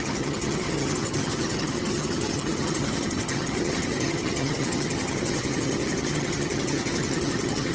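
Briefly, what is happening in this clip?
Vought F4U Corsair's Pratt & Whitney R-2800 eighteen-cylinder radial engine starting.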